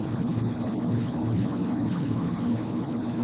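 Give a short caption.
A steady low hum with a faint high hiss.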